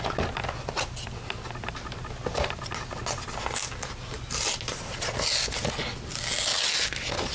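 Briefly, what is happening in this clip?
Hands handling and opening a small cardboard blind box: scattered taps and clicks of fingers on the card.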